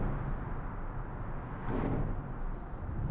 Criquebeuf-sur-Seine, France - Highway bridge
An highway bridge is making horrible noises with the above trafic of cars and lorries.